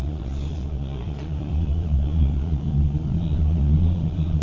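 A low, uneven rumble, growing slightly louder about two seconds in.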